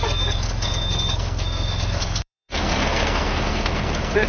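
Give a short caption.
Heavy rain and hail drumming on the truck cab in a downpour, a dense hiss full of small rapid impacts over a steady low drone.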